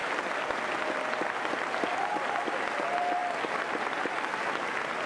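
Large crowd applauding steadily, with a few voices cheering over the clapping.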